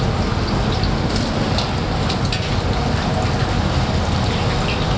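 Pork pieces deep-frying in a wok of hot oil: a steady sizzle, with a few light clicks of the metal strainer and spoon against the pan.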